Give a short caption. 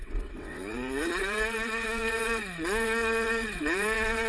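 Motocross dirt bike engine under way, its revs rising and falling repeatedly as the throttle is rolled on and off.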